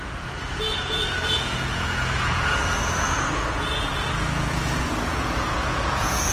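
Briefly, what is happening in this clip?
Steady low engine rumble with traffic noise.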